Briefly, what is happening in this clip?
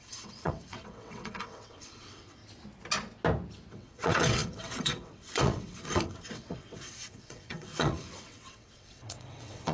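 Irregular metal knocks, clanks and scrapes as the old exhaust muffler and its hanger brackets under a 1988 VW Vanagon are worked loose by hand.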